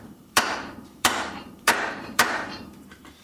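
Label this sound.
mallet and chisel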